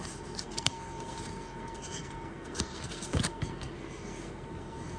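Hockey cards and their packaging being handled: faint rustling with a few sharp clicks, the loudest in the middle.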